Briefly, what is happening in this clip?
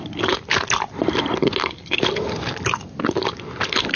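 Close-miked chewing of soft gummy candies.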